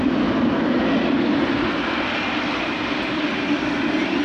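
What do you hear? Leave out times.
Boeing 777 freighter's GE90 jet engines running at low power while the aircraft turns on the runway.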